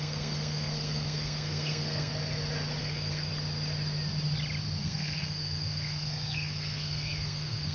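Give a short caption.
Tropical forest ambience: a steady high-pitched insect drone with many short bird chirps scattered through it, over a steady low hum.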